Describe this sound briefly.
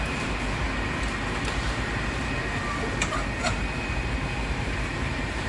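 Steady drone of bakery machinery, like a running fan.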